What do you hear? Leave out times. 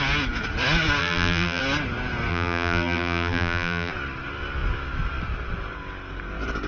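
Yamaha YZ250 two-stroke single-cylinder engine under riding, revving up and down over and over as the rider works the throttle through the gears.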